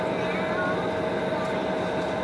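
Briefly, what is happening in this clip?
Steady drone inside the cabin of a taxiing Embraer 170 jet, its twin engines at idle with the cabin air running, a constant hum running through it.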